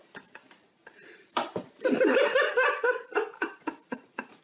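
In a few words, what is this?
laughter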